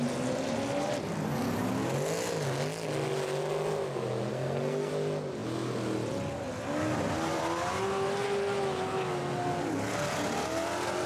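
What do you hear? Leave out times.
Several dirt-track racing pickup trucks' engines running hard around the oval. Their pitch rises and falls over and over as the trucks accelerate and lift through the turns, several engines overlapping.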